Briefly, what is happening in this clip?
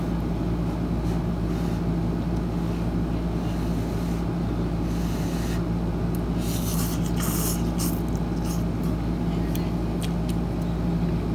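A person eating instant cup noodles with a fork.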